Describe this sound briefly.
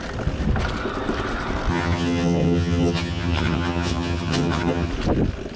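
Niner RIP E9 electric mountain bike ridden along a dirt trail: the mid-drive motor whines steadily, dropping out and returning several times, over tyre and wind rumble. Sharp knocks and rattles from the bike hitting bumps come through.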